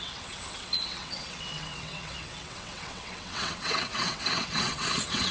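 Bow drill being worked: the wooden spindle, turned by a bow strung with strimmer line, grinds against a wooden board with a rhythmic rasp that starts about three and a half seconds in. Short bird chirps come before it.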